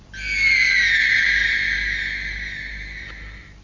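A whale's high whistling call: one long tone that slides slowly down in pitch and fades out over about three seconds.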